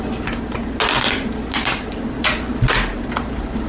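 Screen protector packaging being opened and handled on a table: a handful of short, sharp clicks and crinkles of cardboard and plastic, bunched between about one and three seconds in.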